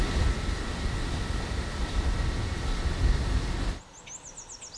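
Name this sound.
vehicle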